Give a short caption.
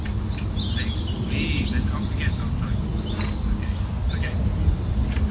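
Small birds chirping and twittering in quick, short notes, over a steady low rumble.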